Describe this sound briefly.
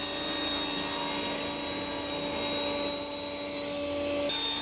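Sliding table saw running and ripping old boards to a straight edge.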